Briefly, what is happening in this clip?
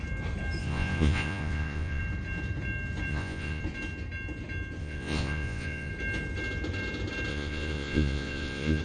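Freight train's steel tank cars rolling slowly past, their wheels squealing thinly against the rails.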